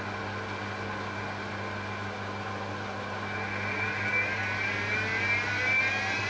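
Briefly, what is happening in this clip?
Candy RapidO washing machine in its final spin.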